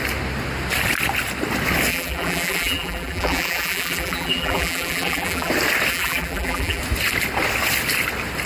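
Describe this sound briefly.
Muddy creek running high after two days of rain, the water rushing and sloshing over rocks and snagged branches in uneven swells, with a few short sharp clicks.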